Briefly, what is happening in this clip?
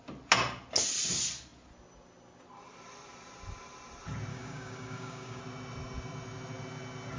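CNC milling machine: short, loud blasts of air hiss as the drill is released from the spindle.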